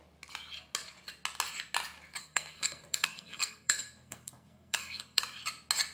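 A metal spoon scraping margarine out of a measuring cup into a plastic bowl: a quick run of clicks, taps and scrapes of spoon against cup, stopping a little past five and a half seconds in.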